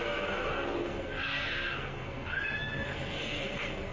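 Two short, high creaks, then a single sharp click near the end as a door's lock is turned.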